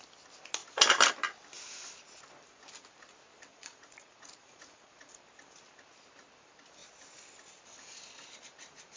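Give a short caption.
Hands handling a thin white strip and a roll of tape on a cutting mat: scattered clicks, taps and rustles as the strip is bent around the roll and pressed into place.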